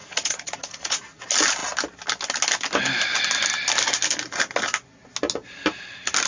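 A plastic wrapping bag crinkling and crackling as it is handled and opened, in rapid irregular crackles that are densest in the middle and thin out near the end.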